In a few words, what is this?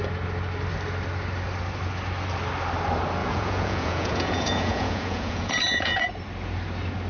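train engine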